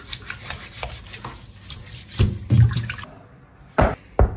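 Steel-wool pad scrubbing a pork hock in a sink of water: quick repeated scrubbing strokes with splashing. Near the end, two sharp knocks about half a second apart.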